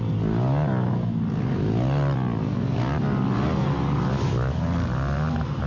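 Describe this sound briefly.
Several youth racing ATV engines revving up and down in overlapping pitches as the quads pass close by, one after another.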